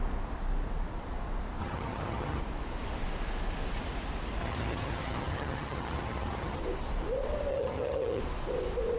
This recording was made in our apple tree. After a long period of ill-health, I am feeling much better, and am able to do lots more in the garden. This has led to enthusiastic planning and creativity out there, including the acquisition of three lovely chickens who now live where the ducks (may they rest in peace) formerly resided. The chickens are beauties, and the abundance of food for them has attracted many wild avian buddies to the garden too, for whom I have been creating little seed bars out of suet, nuts, mealworms and other treats. Tits - in particular little Blue-tits - and the Robins and Wrens all totally love the suet treats and so yesterday I strapped my EDIROL R09 into the branches of the tree to record their little flittings and chirps. I'm sure one of the sounds is of a Blue-tit but if any of you know differently, please help me to better understand the tiny comrades who share our garden with us.
Reading, UK, 11 June 2019